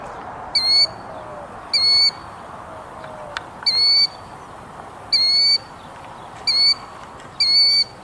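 Killdeer calling over and over: about eight loud, high-pitched calls, each a fraction of a second long, coming roughly once a second.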